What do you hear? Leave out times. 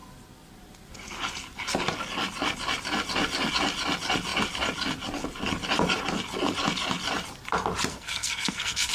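A utensil stirring and scraping slime mixture in a plastic tub.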